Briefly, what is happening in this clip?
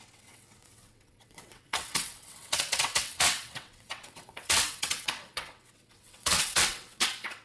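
Irregular bursts of crackly scratching and clicking as the old PEI sheet and its adhesive are peeled and scraped off the warmed glass bed of a LulzBot TAZ 6 3D printer.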